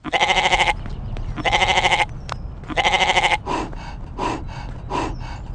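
Goat bleating: three loud, quavering bleats a little over a second apart, followed by a run of shorter, quieter bleats.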